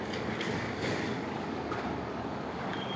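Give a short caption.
Road traffic passing on a city flyover.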